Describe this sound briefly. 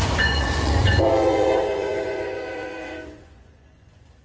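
CSX 911, a GE ES44AC diesel locomotive, passes at the head of a freight train.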